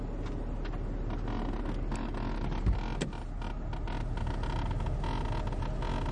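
Steady hum of a parked car running, with rubbing and creaking from the camera being handled, and a sharp thump about two and a half seconds in; a steady whine joins in about halfway through.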